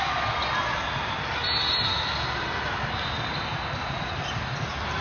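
Busy gymnasium during volleyball play: balls being struck and bouncing on the hard court amid background chatter, echoing in a large hall, with a couple of brief high-pitched tones.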